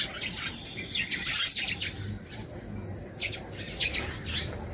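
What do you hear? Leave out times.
Small birds chirping in short high calls, repeated irregularly throughout.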